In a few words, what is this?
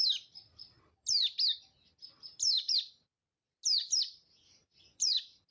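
prinia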